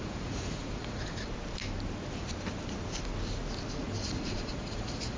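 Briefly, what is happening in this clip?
Small marbles clicking and rolling inside a 3D-printed plastic Moebius torus pendant as it is turned in the fingers.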